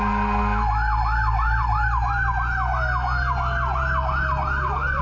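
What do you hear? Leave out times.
Fire truck's siren sounding.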